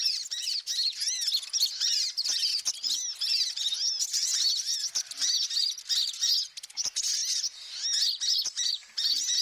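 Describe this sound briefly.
Sunbird lure recording: a dense, continuous chorus of high-pitched chirps and twitters, many calls overlapping, played to draw kolibri ninja and sepah raja sunbirds.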